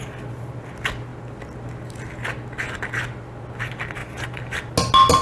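Spoon scraping ripe avocado flesh out of its skin into a blender jar: scattered faint scrapes, then a short clatter with a brief ring near the end, the loudest moment, as the spoon knocks against the jar.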